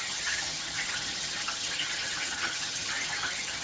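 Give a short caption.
Pork-and-beef meatballs sizzling in hot oil in a skillet: a steady hiss with small pops and crackles.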